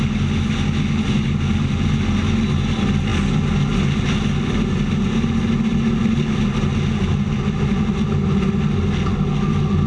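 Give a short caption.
Motorcycle engine running steadily at highway cruising speed, heard from a camera mounted on the bike, with a constant low drone and no change in pitch.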